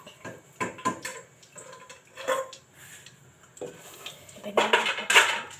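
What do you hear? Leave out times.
Kitchen clatter of dishes, containers and utensils being handled on a shelf: scattered sharp knocks and clinks.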